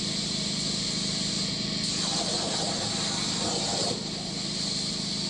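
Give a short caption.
CNC plasma cutter: a low steady hum, a brief click.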